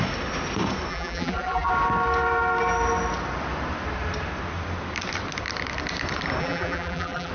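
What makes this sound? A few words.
ambience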